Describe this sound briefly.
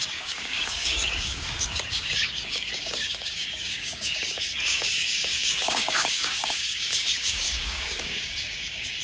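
A huge flock of birds chattering, a dense continuous twittering of countless small calls.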